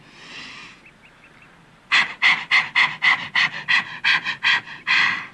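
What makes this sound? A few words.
panting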